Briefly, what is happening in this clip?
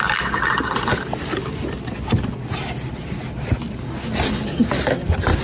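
Cardboard shipping box being handled and opened.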